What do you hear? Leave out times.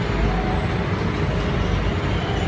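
Steady low background rumble that holds at an even level throughout, with no distinct events.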